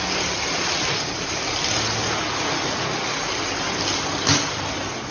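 Steady background noise of an airport terminal, with one short sharp knock about four seconds in.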